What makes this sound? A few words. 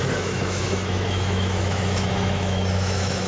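train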